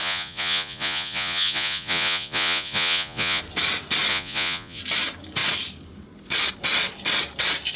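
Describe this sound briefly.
Paint being sprayed onto the hand drill's metal body.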